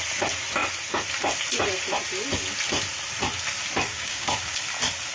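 Chicken pieces frying and sizzling in a metal kadai, stirred with a utensil that knocks against the pan about three times a second.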